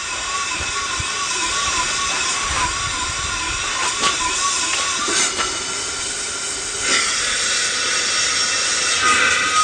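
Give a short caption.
Steam hissing steadily from a long-idle upright steam engine.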